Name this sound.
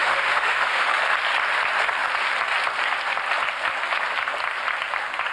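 applause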